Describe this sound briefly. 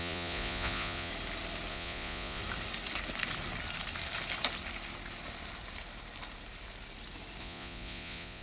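Steady outdoor rumble.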